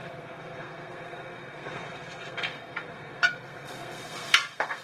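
Steel pieces clinking and knocking against a steel workbench as parts and a grinder disc are handled, a few sharp metallic knocks in the second half, the loudest about four and a half seconds in, with brief ringing. A steady shop hum runs underneath.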